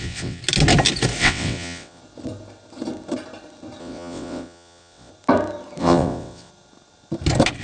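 A UAZ Patriot SUV's door being opened and shut, with knocks and rustling as someone climbs out, a sharp clunk about a second in, faint scattered sounds through a quiet middle stretch, and more knocking and rustling near the end as he climbs back in.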